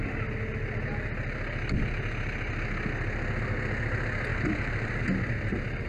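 Fire engine's engine idling steadily. A sharp knock comes about one and a half seconds in and three more come near the end.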